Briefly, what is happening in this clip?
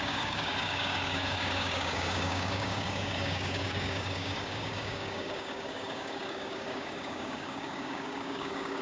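Scania R520's V8 diesel engine idling steadily.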